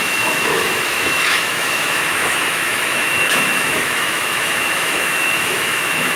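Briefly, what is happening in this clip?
Steady hissing noise with a thin, steady high whine.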